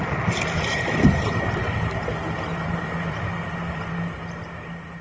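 Electric kayak under way, driven by its brushless motor: a thin steady whine over a hum and a rushing noise of the hull moving through water, with a brief louder moment about a second in, fading out toward the end.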